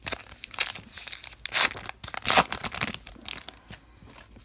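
A Topps Archives baseball card pack wrapper being torn open and crinkled in a run of sharp rips and rustles. The loudest rips come about two seconds in, and the sound dies down near the end.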